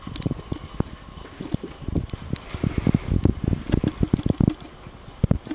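Mouth noises of someone holding and working a mouthful of dry ground cinnamon: irregular soft clicks, smacks and swallowing sounds, with no words.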